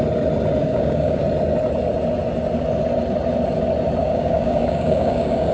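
Gourmia espresso machine running steadily as it brews espresso into its glass carafe; the sound comes on right at the start and holds even.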